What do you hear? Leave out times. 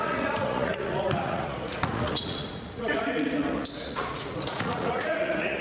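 Game sound on a basketball court: players' voices calling out over a basketball bouncing on the gym floor, in a large, reverberant gym.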